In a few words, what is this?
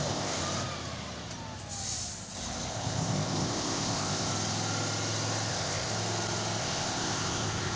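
vehicle engine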